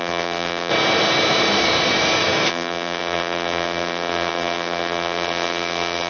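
Vacuum cleaner running steadily, with a steady whine in it, its hose held at the drill bit to suck up drywall dust while holes are drilled for a mounting plate.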